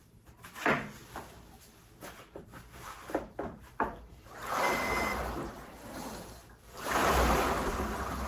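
Water rowing machine with its clear tank filled to maximum resistance, the paddle churning the water to a rushing swish on each pull. Two strokes about two and a half seconds apart come in the second half, after a few knocks and clicks, the loudest and sharpest about a second in.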